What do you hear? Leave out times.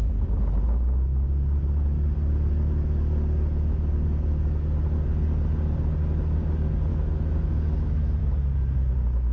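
Motorbike engine running at low road speed under a heavy rumble of wind on the microphone, its pitch stepping up and down several times with the throttle.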